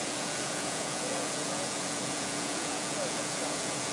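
Steady roaring hiss of a glassworks hall's machinery, with a constant low hum underneath and faint voices in the background.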